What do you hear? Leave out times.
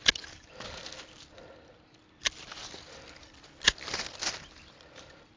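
Hand pruning shears snipping through grapevine canes.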